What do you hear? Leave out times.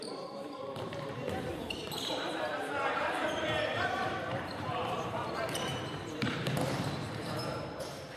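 Futsal match in a sports hall: players shouting to each other, echoing off the hall's walls, with the thuds of the ball being kicked and bouncing on the wooden floor.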